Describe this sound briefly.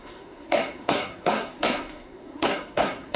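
Hand hammer striking the red-hot tang end on top of a dagger's pommel, peening it over to rivet the handle fittings in place; sharp metallic ringing blows, about a dozen in short runs of about four.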